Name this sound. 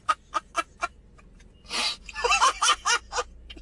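laughter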